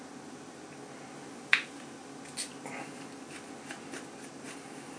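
Small metal clicks and ticks of a jeweller's flathead screwdriver working a tiny retaining screw out of an anamorphic lens barrel. One sharper click comes a little under two seconds in, followed by a scatter of fainter ticks.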